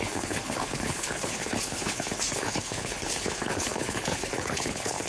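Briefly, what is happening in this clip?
Rain falling on wet stone paving: a dense, steady patter of many small drops.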